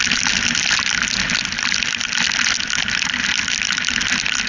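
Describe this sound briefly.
Heavy rain and road spray pelting an action camera on a moving motorcycle: a loud, dense crackling hiss, dipping briefly a few times.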